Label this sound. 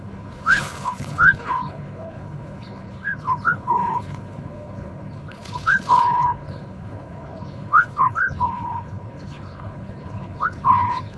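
whistle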